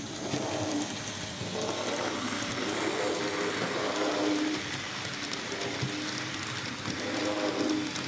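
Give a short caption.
N scale model steam locomotive running on its track: a steady whir from its small electric motor and wheels, swelling and fading a little as it goes.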